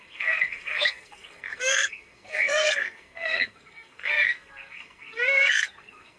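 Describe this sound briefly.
Purple gallinule calling.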